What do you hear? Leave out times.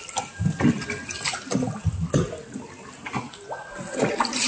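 Water splashing and gurgling around a small boat in irregular bursts.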